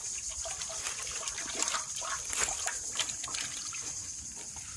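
Water splashing and sloshing in a metal pot as hands work a live fish in it, the splashing busiest between about one and three and a half seconds in.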